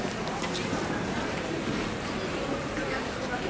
People walking in a beautiful and pleasant pedestrian way.
Chartres, France, December 2015